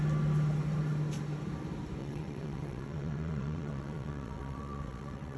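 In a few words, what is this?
vehicle engine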